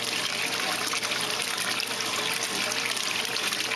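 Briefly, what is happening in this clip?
A 1968 Whirlpool-built Kenmore 900 series top-loading washer agitating a full load: water churning and sloshing in the tub with each back-and-forth stroke of the agitator, over a steady motor hum.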